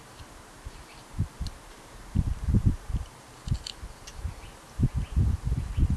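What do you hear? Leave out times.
Small carving knife paring wood from a hand-held wooden figure, with the hands handling the piece: irregular soft scrapes and knocks, and a few faint sharper ticks.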